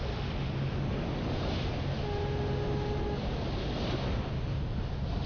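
Water rushing and spraying along a speedboat's hull at speed, with heavy wind buffeting on the microphone and a low rumble beneath. A faint steady tone sounds for about a second midway.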